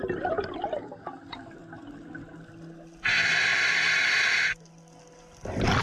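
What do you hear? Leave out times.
Scuba diver breathing through a regulator underwater.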